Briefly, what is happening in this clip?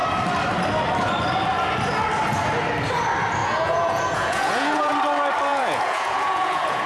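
A basketball bouncing on a hardwood gym floor during a youth game, with players, coaches and spectators calling out over it, echoing through the gymnasium.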